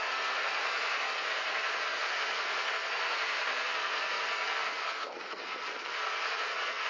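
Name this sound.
engine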